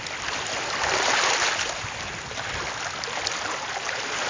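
Small choppy waves softly lapping and washing around a wader standing in shallow sea water, swelling and easing.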